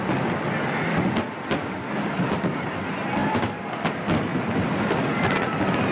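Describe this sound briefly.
Harbour fireworks display going off in quick succession: a continuous low rumble of bursts with sharp bangs scattered through it.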